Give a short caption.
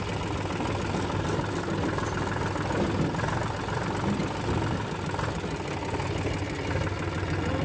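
Farm tractor's diesel engine running steadily, a continuous low even throb.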